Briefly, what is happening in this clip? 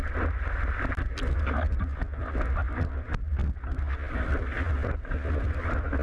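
Surf and rushing water heard through a board-mounted GoPro Hero 3's waterproof housing: a steady, muffled low rumble, with short splashes and wind buffeting on the microphone.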